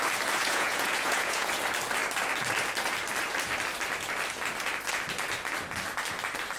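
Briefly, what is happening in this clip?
Audience applauding, a dense steady clapping that fades slowly as it goes on.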